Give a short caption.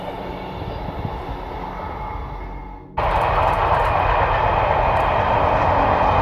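A passenger train running steadily.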